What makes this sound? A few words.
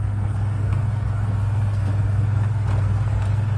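bulldozer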